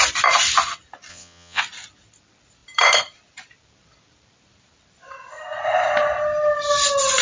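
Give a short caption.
Kitchen knife slicing limes on a plastic cutting board: groups of crisp cuts and taps as the blade goes through the rind and meets the board, with short pauses between slices.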